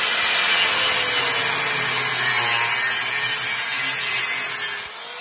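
Angle grinder with a cutting disc grinding through a rusted steel exhaust pipe, a steady loud cutting noise; it cuts off sharply about five seconds in as the disc breaks through or lifts off the pipe.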